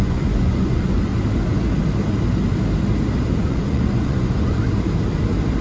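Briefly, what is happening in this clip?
Steady cabin roar inside a Boeing 737-700 in flight, heard from a seat over the wing: the CFM56-7B turbofan engines and the airflow over the fuselage make an even, deep rush of noise.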